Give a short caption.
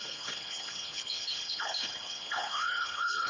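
Night insect chorus of crickets keeping up a steady high-pitched trill.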